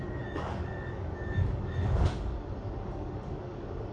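Rome Metro Line C train running through a tunnel, heard from inside the car: a steady rumble with a thin high tone switching on and off about every half second, and two brief rushing swells, about a half and one and a half seconds in.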